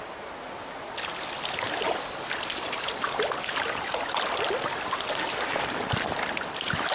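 A small hooked brown trout splashing and thrashing at the surface of a shallow stream, starting about half a second in, with a louder flurry of splashing near the end as it is drawn in to hand.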